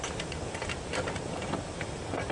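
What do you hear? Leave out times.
Light metal clinks of a steel billy pot's wire bail and the tripod's hanging chain being lifted and re-hooked over a campfire.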